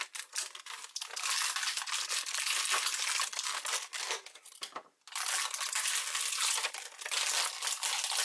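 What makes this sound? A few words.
plastic packaging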